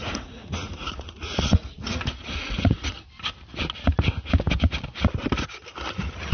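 Handling noise on a phone's microphone: close, irregular rustling and scraping with frequent bumps as the covered phone is moved against fabric.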